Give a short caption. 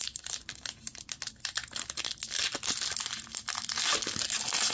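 Foil wrapper of a Pokémon booster pack crinkling as it is handled and torn open.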